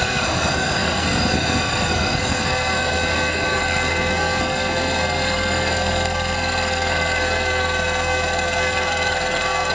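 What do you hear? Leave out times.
500-size RC helicopter in flight, heard from its onboard camera: a steady mechanical whine of several held tones over a low drone.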